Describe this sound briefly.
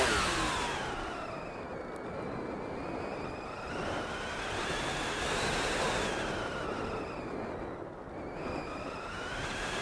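Motor and propeller of a model aircraft, heard from its onboard camera.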